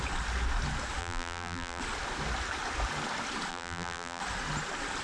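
Shallow stream flowing with a steady rush of water.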